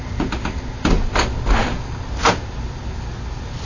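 A handful of short knocks and clacks in the first two and a half seconds, the last and sharpest about two and a half seconds in, over a low steady hum.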